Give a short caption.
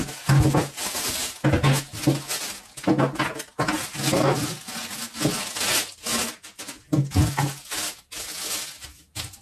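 Unboxing handling noise: plastic wrapping crinkling and rustling, cardboard scraping and light knocks as plastic vacuum-cleaner parts are lifted out of a box and set down on a table, in irregular bursts with short pauses.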